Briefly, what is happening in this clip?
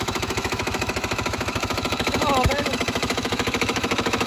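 Snorkeled riding lawn mower engine with a raised exhaust, running steadily with a fast, even beat just after starting.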